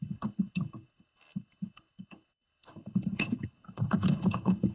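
Typing on a computer keyboard: irregular runs of key clicks with short pauses, busiest in the second half.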